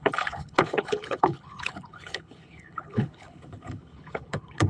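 Fishing net being worked by hand over the side of a small wooden outrigger boat: irregular knocks and clatter against the hull, with water splashing.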